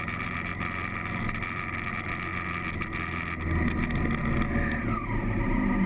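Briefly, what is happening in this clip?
Honda CRF1000L Africa Twin's parallel-twin engine running steadily as the bike rides along the road.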